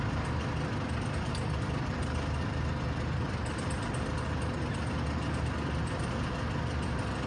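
Steady low engine rumble, like a vehicle idling, with a faint steady hum above it.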